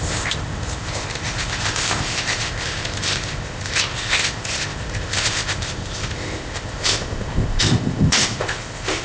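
Crumpled paper ball rustling and crinkling as it is handled, in short bursts, with a few sharper knocks and taps near the end.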